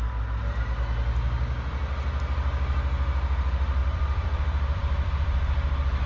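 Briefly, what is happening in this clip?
Class 142 Pacer diesel railbus running close by: a steady low engine rumble.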